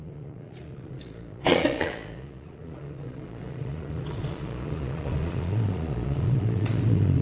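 A person coughs once, sharply, about two seconds in. Then a low engine rumble from a passing vehicle swells over the last few seconds.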